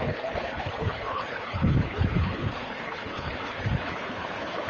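Water running along a rice-field irrigation ditch, a steady rushing, with a brief louder low rumble about two seconds in.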